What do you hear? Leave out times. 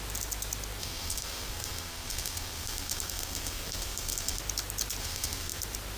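Computer keyboard typing.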